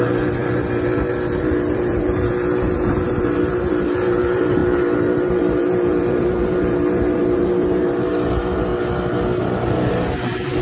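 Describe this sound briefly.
Suzuki outboard motor running steadily at speed on a jon boat underway, with the rush of water from the wake.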